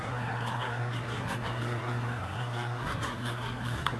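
Small scissors cutting around a paper cut-out: a run of faint, quick, irregular snips over a steady low hum.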